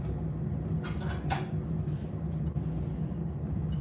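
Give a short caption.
Steady low mechanical hum of a kitchen appliance.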